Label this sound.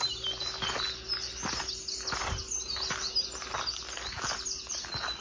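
footsteps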